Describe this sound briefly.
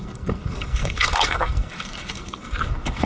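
Boat ambience: water lapping against the hull over a low wind rumble.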